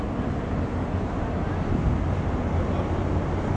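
Wind on the microphone: a steady, low rushing noise with no distinct events.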